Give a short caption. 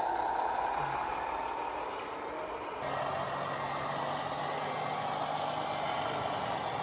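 Radio-controlled scale construction models running, with a wavering electric whine and engine sound.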